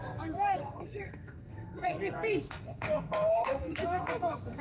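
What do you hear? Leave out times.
A baseball bat cracks against a pitch.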